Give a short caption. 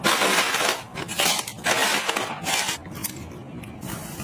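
Crinkling and rustling of plastic-wrapped frozen food being packed into a refrigerator's pull-out plastic freezer drawer.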